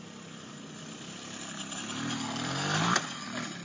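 Small dirt bike engine revving up as the bike speeds across a yard, its pitch rising and getting louder. About three seconds in comes a sudden crash as the bike goes down, and the engine note drops back.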